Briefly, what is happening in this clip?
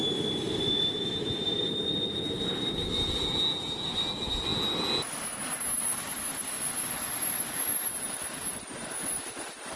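Three small model turbojet engines on a go-kart running: a steady jet roar with turbine whines that climb in pitch in small steps.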